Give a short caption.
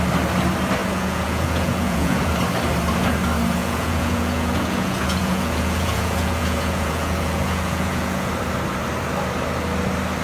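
Caterpillar 320B excavator's diesel engine running steadily under load as the machine digs through rubble and swings its bucket.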